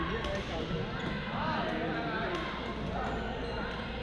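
Badminton rackets striking shuttlecocks on several courts at once: sharp, irregular clicks, several a second at times, over the overlapping chatter of many players in a large echoing gym.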